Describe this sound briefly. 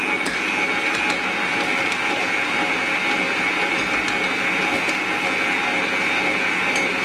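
Electric stand mixer running steadily, its wire whisk beating egg whites and protein powder in a stainless steel bowl into a stiff meringue-like foam.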